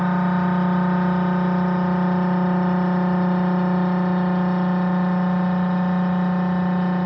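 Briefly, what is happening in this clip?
CNC lathe spindle running at a constant speed while a CNLG roughing insert turns a bar held between chuck and tailstock, cutting dry with the coolant off: a steady, even whine of several pitched tones.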